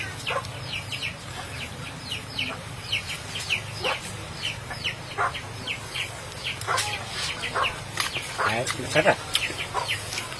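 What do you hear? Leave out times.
Chickens calling.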